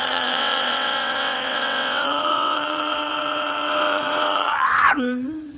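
A man's voice holding one long, unaccompanied sung note for about five seconds, stepping up slightly in pitch about one and a half seconds in. The note then breaks off into a short, quieter, lower hum.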